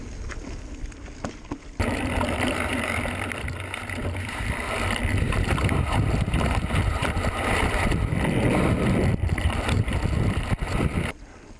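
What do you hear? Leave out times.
Mountain bike descending a rocky dirt downhill trail at speed: continuous tyre rumble on dirt and rock, rattling of the bike, and wind buffeting the camera microphone.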